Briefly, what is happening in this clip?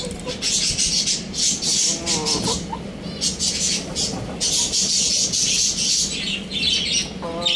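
Many birds chirping rapidly in high, continuous bursts, with a few lower clucking calls from young chickens mixed in.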